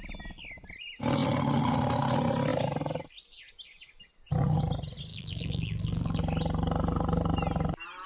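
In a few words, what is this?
lion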